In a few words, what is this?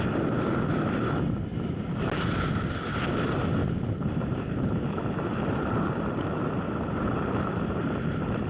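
wind noise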